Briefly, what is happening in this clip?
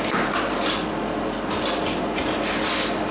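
Kitchen knife scraping and slicing as flounder skin is cut away from the flesh on a plastic cutting board: a run of soft, irregular scrapes and rustles.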